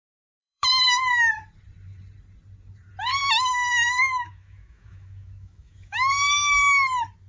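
A black Scottish Fold cat meowing three times, each a long drawn-out meow of about a second or more, a couple of seconds apart.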